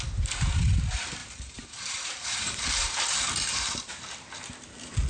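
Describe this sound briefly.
Tennis string being woven by hand through a racket's main strings.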